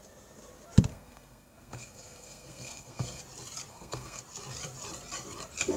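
A single sharp knock about half a second in, then a hand whisk beating crêpe batter in a bowl: repeated scraping strokes, about two or three a second, as the milk is worked in.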